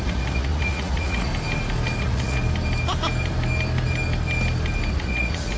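Mercedes-Benz tractor-trailer reversing: a steady, even high-pitched reversing alarm beeping over the low, steady drone of the diesel engine, heard from inside the cab. A brief chirp about two and a half seconds in.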